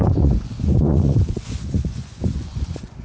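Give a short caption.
Handling noise from a phone camera being moved and set in place: bursts of rubbing and rustling against clothing, a bag and loose shale.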